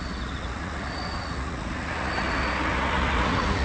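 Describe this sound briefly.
A vehicle passes.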